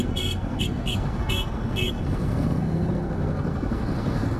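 Motorcycle running at low speed, heard through a helmet camera with wind and road rumble, with a string of short high-pitched beeps over the first two seconds. The sound cuts off abruptly near the end.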